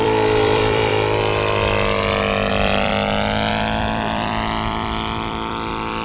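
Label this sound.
model airplane engine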